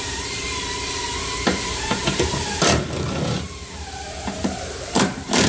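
Cordless drill/driver running, its motor pitch wavering as it turns a fastener, followed by a few sharp clicks and knocks about one and a half, two and a half and five and a half seconds in.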